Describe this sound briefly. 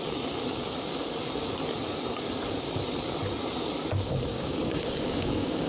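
Steady hiss of a small gas canister stove burning, with a few light clicks of metal cookware being handled.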